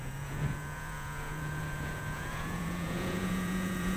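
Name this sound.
model airplane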